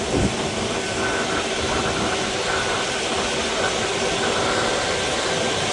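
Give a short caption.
Diesel engines of heavy road-building machines running steadily.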